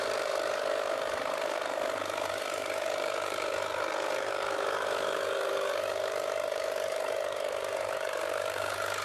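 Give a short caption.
Einhell TC-SS 405 E electric scroll saw running and cutting through a thin wood board, a steady buzz. The saw vibrates heavily because it stands on a rubber mat.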